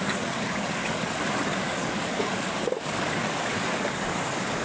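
Water rushing steadily over a low concrete spillway into a shallow channel, with splashing as a man wades through it sweeping a hand net.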